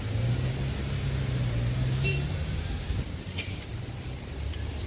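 A motor vehicle's engine running close by, a low steady hum that rises a little in pitch and then fades about three seconds in, with a couple of light clicks.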